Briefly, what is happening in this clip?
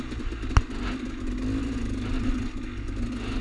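KTM dirt bike engine running on a rocky trail, its pitch rising and falling as the throttle is worked, with scattered knocks and clatter.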